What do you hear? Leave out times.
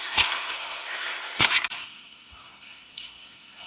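Badminton rallies.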